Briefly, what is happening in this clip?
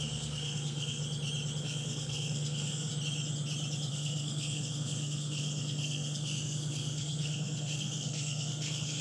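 V8 engine in a Porsche Boxster, just started, settling to idle under a hideous, pulsing drive-belt squeal.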